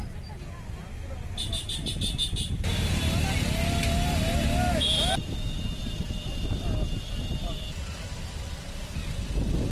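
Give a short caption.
Traffic noise from a congested road.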